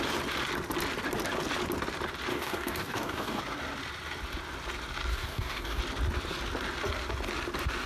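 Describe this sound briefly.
Mountain bike tyres rolling and crunching over a dry dirt and gravel trail, a steady crackle with scattered small clicks.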